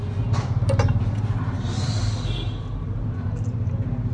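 Steady low room hum, with a short soft hiss about two seconds in and a single sharp click near the end.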